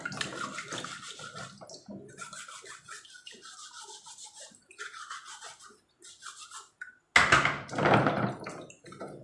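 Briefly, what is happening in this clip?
A scouring pad scrubbing mussel shells in a basin of water: a rapid scratchy rubbing.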